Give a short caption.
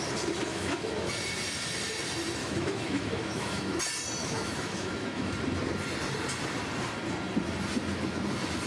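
Steel wheels of a coal train's open-top cars rolling past on the rails: a steady rumble and clatter, with wheel squeal at times.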